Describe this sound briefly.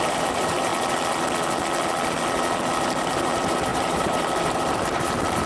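Multirotor drone's motors and propellers running steadily in flight, a constant whine made of several held tones over a rushing hiss, with little deep bass.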